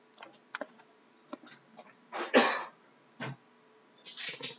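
Handling noise: a few light clicks and knocks, a short hissy burst about two and a half seconds in, and a soft thud about a second later.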